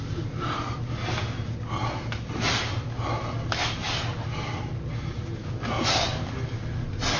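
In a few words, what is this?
machete on shield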